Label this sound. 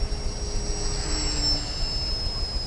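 model aircraft engine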